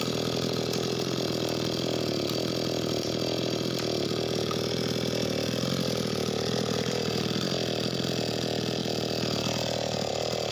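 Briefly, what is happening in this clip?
Chainsaw engine running steadily at high speed.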